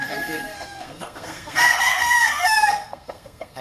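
A game rooster crowing once, loud, about two seconds in and lasting about a second, with other fowl calling more faintly before it.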